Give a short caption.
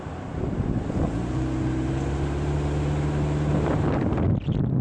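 Wind buffeting the microphone from a moving vehicle, mixed with the vehicle's road noise.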